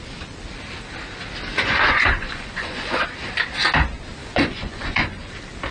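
Sheet MDF panels and bar clamps being handled on a workbench: a scraping clatter about one and a half seconds in, then several sharp knocks and taps over the next three seconds.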